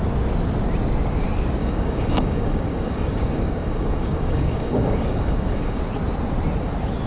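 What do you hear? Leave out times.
Steady low outdoor background rumble.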